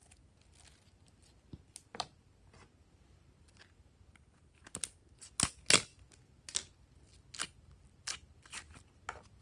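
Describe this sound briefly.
Pink slime squeezed out of plastic tubs and stretched by hand, giving clusters of sharp crackles and pops with quiet gaps between.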